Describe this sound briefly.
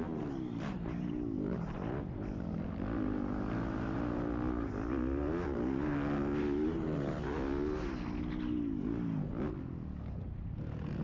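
Motocross dirt bike engine revving hard, its pitch climbing and falling again and again as the rider twists the throttle and backs off.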